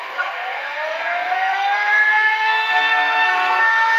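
Siren on a vintage police car winding up: a wail that starts low, rises over about a second and a half, then holds steady at a high pitch.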